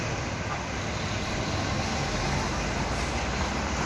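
Steady town background noise: a low rumble like distant road traffic, with no distinct calls or knocks standing out.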